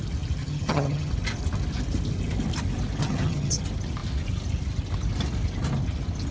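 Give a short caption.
Water trickling and dripping, with a few short splashes and knocks, as a largemouth bass and the landing net are lifted out of the lake, over a steady low rumble.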